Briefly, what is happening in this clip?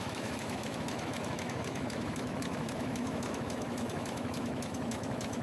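Miniature 7¼-inch gauge steam locomotive running along the track, heard from the driver's seat: a steady, fast, even beat of exhaust and running gear over the rails.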